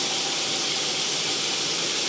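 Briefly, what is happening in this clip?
PET bottle crusher (plastic granulator) running, chopping green plastic bottles fed in by a conveyor: a steady, loud, unbroken grinding rattle with a constant hum underneath.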